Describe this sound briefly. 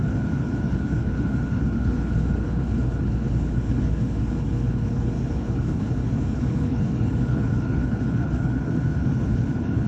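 Cabin noise of a Boeing 737-800 climbing after takeoff: its CFM56-7B turbofan engines at climb power, a steady roar strongest in the low end, with a faint whine that drifts slightly in pitch.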